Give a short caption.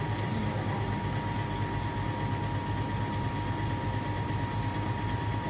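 Hydraulic power unit of a 60-tonne tensile testing machine running steadily: a low hum with a constant high whine over it.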